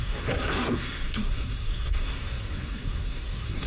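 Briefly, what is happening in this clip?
Knife work on an armadillo carcass being skinned.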